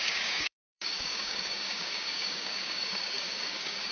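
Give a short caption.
Steady rain falling on the rainforest foliage.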